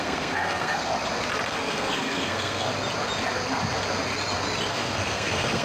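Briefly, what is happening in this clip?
German Shepherd puppies scrambling on wooden deck steps, with a few light knocks of paws on the boards over a steady outdoor background.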